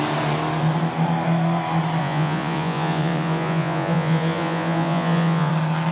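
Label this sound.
race car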